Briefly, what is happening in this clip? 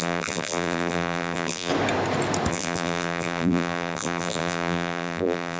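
Typing on a computer keyboard: irregular, scattered keystrokes, some single and some in short quick runs.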